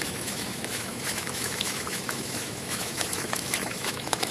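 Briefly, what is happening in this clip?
Soft, dusty cement pieces snapping and crumbling, sped up to double speed: a steady crackly hiss with sharp cracks throughout.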